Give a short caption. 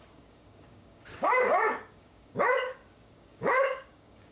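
Dog play-barking while wrestling.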